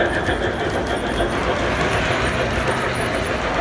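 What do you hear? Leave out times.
G scale model freight cars rolling along the track: a continuous low rumble of metal wheels on rail.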